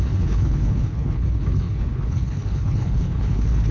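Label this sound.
car interior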